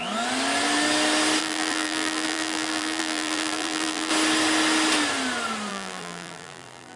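Electrolux Grand Marquise 1521 canister vacuum cleaner, power nozzle off, switched on with a click. Its motor spins up quickly to a steady whine over a loud rush of air and runs about five seconds. It is then switched off and winds down, its pitch falling as it fades.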